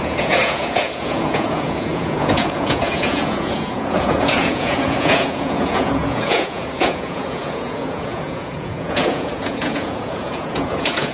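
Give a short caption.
Metal stud and track roll forming machine running: a steady mechanical noise with frequent, irregular sharp metallic clanks and knocks of steel on steel.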